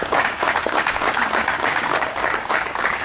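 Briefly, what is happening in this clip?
Audience applauding.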